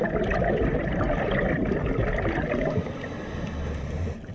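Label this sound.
scuba bubbles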